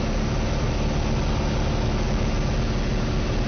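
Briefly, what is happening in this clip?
Cabin noise of a light single-engine piston aircraft in flight: the engine and propeller drone steadily and loudly, with a constant rushing hiss over it.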